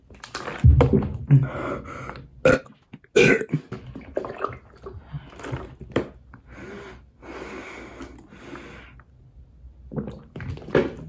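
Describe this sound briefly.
A person chugging water from a plastic bottle: a long run of short gulps and swallows, with burps.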